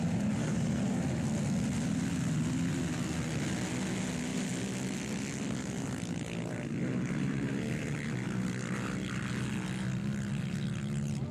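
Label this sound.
ATV engine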